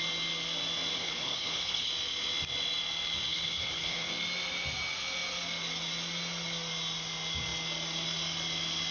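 Syma S109G mini coaxial RC helicopter in flight close by: a steady high-pitched whine from its small brushed electric motors and spinning coaxial rotors.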